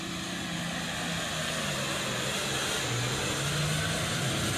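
Allis-Chalmers limited pro stock pulling tractor's diesel engine running flat out under full load as it drags the weight sled, growing louder as it passes close by.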